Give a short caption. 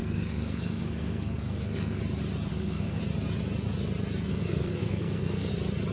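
Steady low engine-like hum.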